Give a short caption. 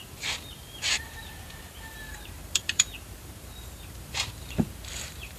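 Scattered metallic clicks and clinks from a socket ratchet wrench and clutch holder tool as the scooter's clutch bell nut is tightened.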